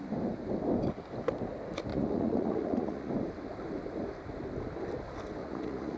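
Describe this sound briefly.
Wind buffeting the microphone over lapping saltwater.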